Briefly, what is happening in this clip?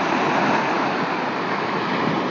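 Small waves breaking and washing up a sandy beach.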